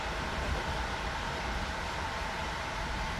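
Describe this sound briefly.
Electric regional passenger train running at speed, heard from inside the carriage: a steady rumble of wheels on the track with a constant whine over it.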